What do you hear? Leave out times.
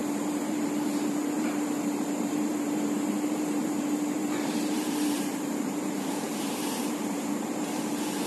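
Steady running hum of a big bag filling line's roller conveyors and pallet-handling machinery.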